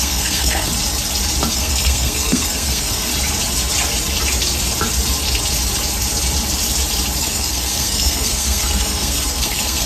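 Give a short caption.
Steady watery hiss in a kitchen.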